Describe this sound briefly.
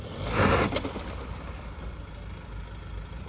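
Mahindra Thar's engine running low under load in two-wheel drive.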